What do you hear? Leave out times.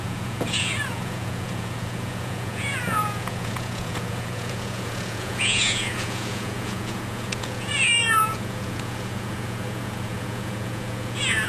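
Siamese kitten meowing while stalking a housefly.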